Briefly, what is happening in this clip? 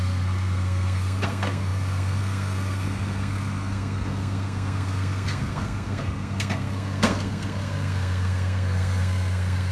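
Heavy diesel engines of a Komatsu hydraulic excavator and a farm tractor running steadily with a deep, even hum.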